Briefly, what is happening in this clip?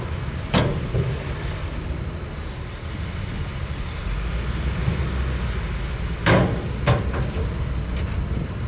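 Heavy earthmoving machinery working: diesel engines running steadily.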